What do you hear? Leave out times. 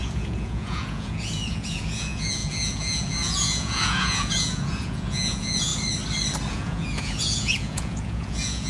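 Birds squawking and chirping over and over above a steady low hum.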